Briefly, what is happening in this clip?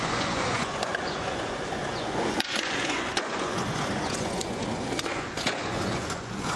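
Skateboard wheels rolling hard over concrete and asphalt, loud and continuous, with now and then a sharp knock of the board, across a string of street-skating clips.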